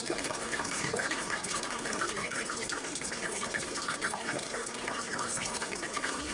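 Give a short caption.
Water trickling and dripping steadily in an aquarium set up as a flowing river, with many small rapid drips over a faint steady hum.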